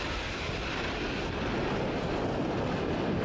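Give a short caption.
Airbus A330-300's two General Electric CF6-80E1 turbofans at takeoff thrust as the airliner rolls past, lifts off and climbs away.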